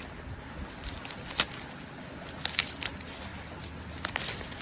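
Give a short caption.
Irregular rustling with scattered sharp crackles and snaps from someone moving through undergrowth, picking fern shoots and handling a bag, over a low steady rumble.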